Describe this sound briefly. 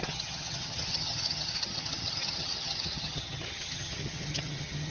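Model diesel locomotives (a Fleischmann V100 and a Roco V90) running with their wagons on sectional track. The electric motors and gears give a steady whir.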